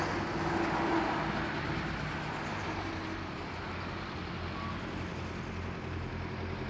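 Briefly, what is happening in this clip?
Road traffic passing close by: trucks and cars driving past, with a steady rumble of tyres and engines.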